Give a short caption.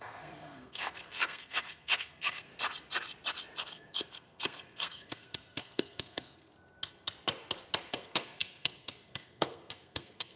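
Wet concrete being scooped by hand from a mixing tub and dropped into a galvanized sheet-metal ring form, with wet scraping and sloshing.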